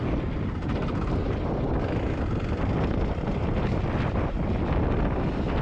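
Kawasaki KLX300's single-cylinder four-stroke engine running steadily under way, mixed with wind buffeting on the microphone.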